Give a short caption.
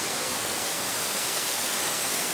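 Steady, even hiss of running water with no breaks or single drops standing out.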